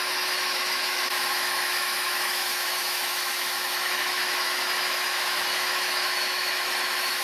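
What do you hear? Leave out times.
A 230 mm (9-inch) angle grinder with a standard metal-cutting disc, clamped disc-up in a vice, runs at a steady full speed with one constant pitch.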